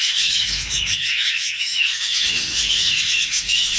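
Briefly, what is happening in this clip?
Many budgerigars in an aviary chattering at once: a dense, steady twittering with no pauses.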